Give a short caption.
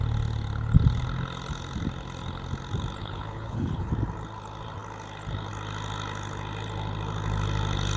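Kubota M6040SU diesel tractor engine running under load while ploughing.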